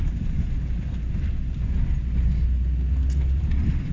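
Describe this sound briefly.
Steady low rumble of a car driving on the road, with a few faint ticks.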